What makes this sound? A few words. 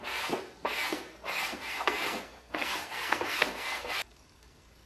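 sponge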